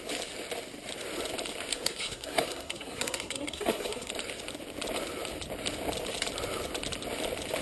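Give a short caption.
Mountain bikes riding a rough dirt trail, heard through a camera riding along on one of them: tyres on dirt with a steady clatter of small rattles and knocks, over a low rumble of wind on the microphone.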